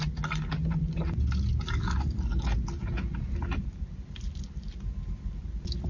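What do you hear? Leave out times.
Close-miked bites and chewing of crispy fried chicken fingers.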